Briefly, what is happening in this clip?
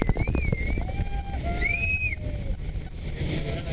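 Heavy rushing water from a large waterfall falls and sprays onto an open tour speedboat, over the boat's running engine.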